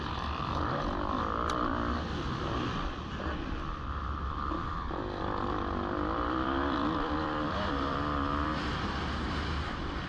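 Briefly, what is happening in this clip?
Dirt bike engine heard from the bike's own onboard camera, revving up and down as the rider accelerates and shifts, its pitch rising and falling again and again.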